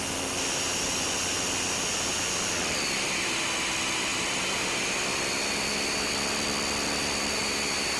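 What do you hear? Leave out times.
Electric motor and propeller of a GWS Beaver radio-controlled model plane, heard loud from a camera riding on the plane: a steady drone with a high whine.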